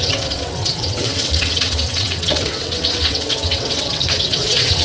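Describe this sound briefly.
Sliced onion and garlic sizzling in hot oil in a frying pan, a steady crackling hiss as they are sautéed and stirred with a spatula.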